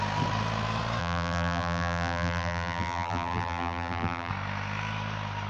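Tractor engine running steadily in the distance, a constant low drone with a faint higher whine above it.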